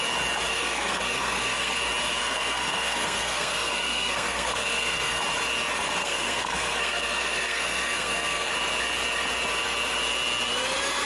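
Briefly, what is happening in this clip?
Electric hand mixer running steadily, its beaters whipping instant coffee, sugar and hot water in a bowl with a steady whine.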